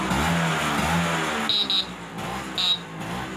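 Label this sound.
scooter engine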